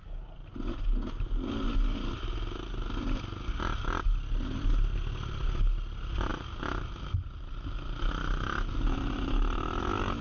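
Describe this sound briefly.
Two-stroke 300 cc engine of a GasGas EC300R enduro motorcycle running on a dirt trail.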